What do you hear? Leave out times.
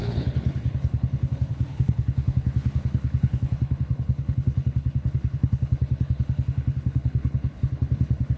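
Yamaha Sniper 155's single-cylinder four-stroke engine idling steadily through an MVR1 adjustable aftermarket muffler.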